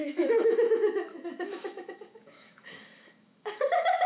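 Child laughing in two bursts of high-pitched giggles, each falling in pitch: one right at the start lasting about two seconds, another starting near the end.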